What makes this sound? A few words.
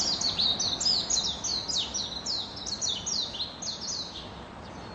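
bird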